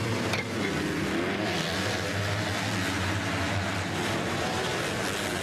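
A full field of 250cc four-stroke motocross bikes revving hard together and accelerating off the start into the first turn: a loud, dense, steady wall of engine noise.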